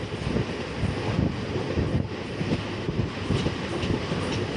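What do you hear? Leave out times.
Passenger train running along the track, heard from an open door of the moving coach: steady rumble of wheels on rails with a rapid run of clicks and knocks from the track.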